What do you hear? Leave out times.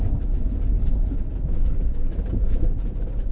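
Mercedes-Benz Sprinter van driving at road speed: a steady low rumble of road and wind noise with scattered light ticks.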